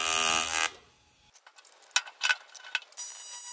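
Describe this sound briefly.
TIG welding arc tacking a turbo cold-side pipe joint.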